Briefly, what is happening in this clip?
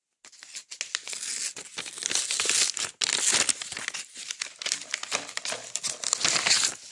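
Kraft-paper mailing envelope being torn open and rustled.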